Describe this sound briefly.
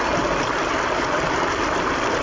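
Shallow mountain stream running over rocks: a steady rushing and splashing of water.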